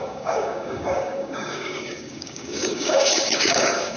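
A hunting dog barking repeatedly, about twice a second, baying at a wounded wild boar. About three seconds in, louder crackling and snapping of brush and twigs takes over as someone pushes through the undergrowth.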